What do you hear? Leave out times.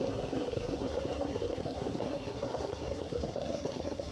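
Vienna balance siphon coffee maker bubbling and gurgling.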